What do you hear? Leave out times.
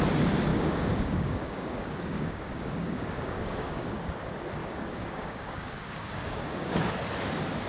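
Ocean surf breaking and washing over shoreline rocks, with wind on the microphone.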